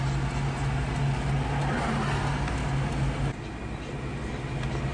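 Steady engine hum and road noise heard from inside a moving car, with oncoming traffic passing. The level drops suddenly about three and a half seconds in, then slowly builds again.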